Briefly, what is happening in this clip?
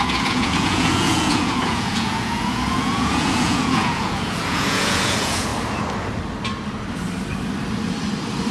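Peterbilt 320 garbage truck's engine revving up and down in two rounds.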